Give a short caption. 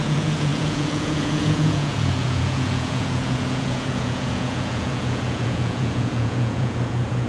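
Motorboat engine running close by: a steady drone over a loud broad hiss.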